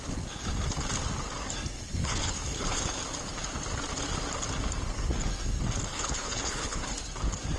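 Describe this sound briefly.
Wind buffeting the microphone of a camera riding on a mountain bike descending a dirt trail. Gusts swell and ease throughout, with tyre noise on the dirt and short knocks as the bike goes over bumps.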